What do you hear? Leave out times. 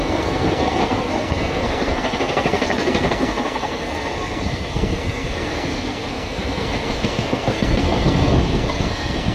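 Express passenger train passing close by.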